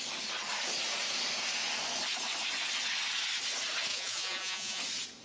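Loud, steady hiss of a high-pressure jet blasting dirt off the top of a fuel tank around the fuel pump. It cuts off about four and a half seconds in.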